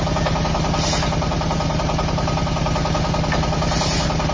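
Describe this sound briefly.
Single-cylinder diesel engine of a QT4-30 hydraulic block machine running steadily.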